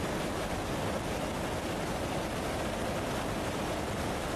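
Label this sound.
jet aircraft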